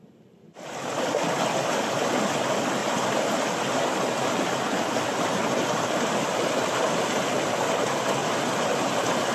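A stream rushing out of two culvert pipes under a concrete footbridge and splashing over rocks. The steady rush cuts in suddenly about half a second in and grows a little louder near the end.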